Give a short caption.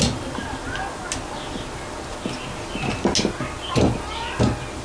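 Pressure switch on a SHURFLO Revolution water pump clicking repeatedly.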